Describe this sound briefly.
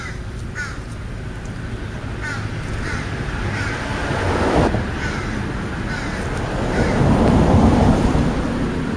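Crows calling, a scattered series of short caws.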